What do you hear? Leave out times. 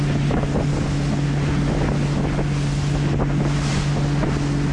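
A boat's engine running at a steady speed, a constant low hum, with wind on the microphone and the wash of water.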